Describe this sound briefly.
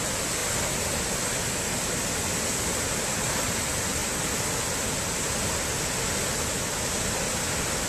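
Floodwater rushing in a steady, loud torrent.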